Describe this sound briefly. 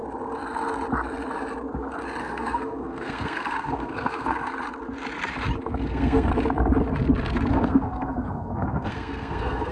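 Small battery-powered ride-on toy motorcycle running, its electric motor giving a steady whine.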